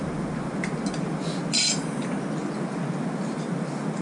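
Spoons and utensils clinking lightly against bowls and plates over a steady low room hum, with one louder short, sharp clink just under two seconds in.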